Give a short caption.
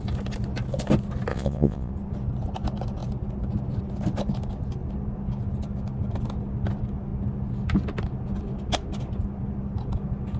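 Light plastic clicks, taps and rattles, scattered and irregular, from handling the parts of a plastic portable blender bottle and fitting its carrying strap, over a steady low hum.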